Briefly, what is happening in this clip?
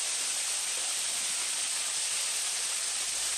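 Small waterfall spilling over rocks into a shallow pool: a steady, even rush of splashing water.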